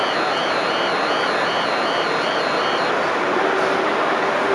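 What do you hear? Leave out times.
Steady crackling running noise of model trains on a busy layout. After a sudden cut this gives way to a model level crossing's two-tone warbling alarm, repeating evenly while the crossing lights flash.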